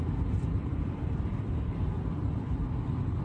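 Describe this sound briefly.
Steady road and wind noise of a car driving along, heard from inside the car, low and rumbling. It starts abruptly just after a short gap.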